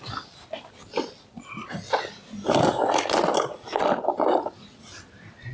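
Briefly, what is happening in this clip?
Irregular crunching and rustling in turf as robot-mower perimeter-wire pegs are pushed into the lawn.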